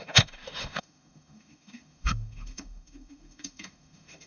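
Differential cover of an AMC 20 axle being worked loose and pulled off by hand: a quick run of small metal clicks and taps, then one solid knock about two seconds in, followed by faint scattered ticks.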